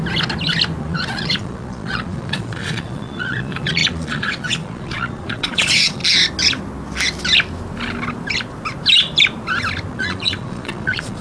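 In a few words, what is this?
budgerigar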